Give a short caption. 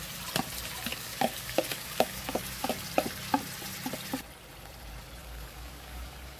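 Saltfish, tomato and onion sizzling in a frying pan.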